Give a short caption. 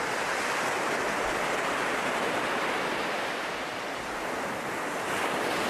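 Surf breaking and washing on a sandy beach, swelling and fading in several waves.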